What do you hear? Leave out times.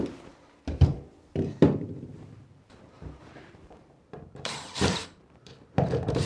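Irregular knocks and thunks of tools and gear being handled and set down on wooden shelves and wall boards.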